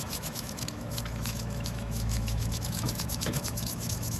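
Komatsu mini excavator's diesel engine running steadily, its low note swelling from about a second in and easing a little later as the arm swings, with many small clicks and rattles throughout.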